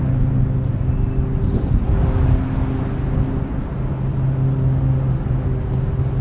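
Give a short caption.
Bass boat's bow-mounted electric trolling motor humming steadily, dropping away briefly a couple of times as it is switched off and back on.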